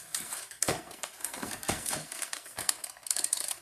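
Handling noise from a large plastic Nerf blaster being picked up and moved close to the microphone: irregular knocks and plastic clicks, with a quick run of clicks near the end, over clothing rustle.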